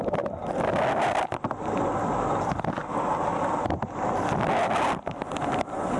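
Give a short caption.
Water jets of a Fisher & Paykel Nautilus dishwasher in its wash cycle, spraying and splashing hard over the racks, heard from inside the wash tub.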